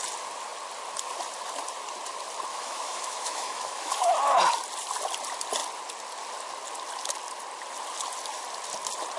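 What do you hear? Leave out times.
Shallow, rocky mountain stream rushing steadily over stones.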